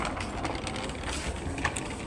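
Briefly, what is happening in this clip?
Rustling and small irregular clicks of clothes and hangers being handled on a shop rack.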